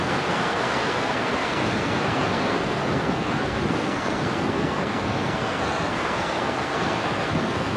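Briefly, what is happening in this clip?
Ocean surf breaking and washing in, a steady rushing noise, with wind blowing on the camcorder microphone.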